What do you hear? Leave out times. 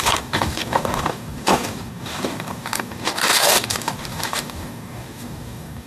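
Foil trading-card booster packs being crinkled and torn open.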